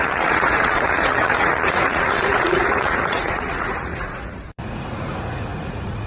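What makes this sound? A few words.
applause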